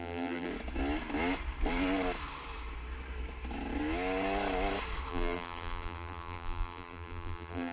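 Dirt bike engine revving up and down in short bursts of throttle while riding singletrack, over a steady low rumble of wind on the microphone.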